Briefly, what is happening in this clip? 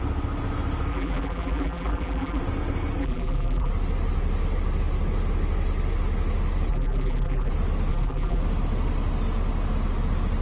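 Log truck's diesel engine running at a steady speed, heard from inside the cab.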